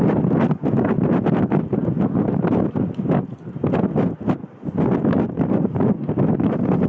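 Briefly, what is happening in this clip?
Wind buffeting a phone's microphone outdoors: a loud, gusty, crackling rumble that rises and falls irregularly throughout.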